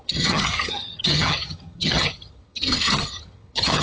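A prospector's pick striking and scraping into hard, stony ground about once a second, five strokes in all, with stones clinking as the dirt is broken up to dig out a metal-detector target.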